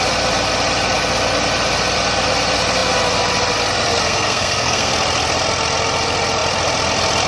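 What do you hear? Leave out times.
Massey Ferguson 260 Turbo tractor's three-cylinder diesel running steadily under load while driving a wheat thresher, engine and threshing drum together making a dense, continuous din. A tone within it wavers slightly in pitch now and then.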